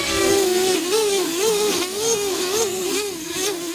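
Hand-held quadcopter's brushless motors and propellers spinning at idle-up with Betaflight air mode on. Their whine wavers up and down several times a second as the flight controller makes aggressive corrections against the hand's movement.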